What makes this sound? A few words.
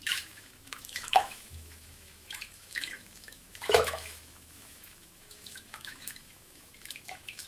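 bathtub tap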